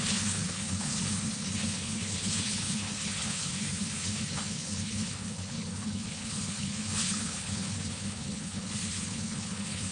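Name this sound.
frying meat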